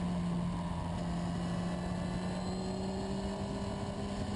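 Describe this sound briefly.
Motorcycle engine running steadily at cruising speed over a constant rushing noise.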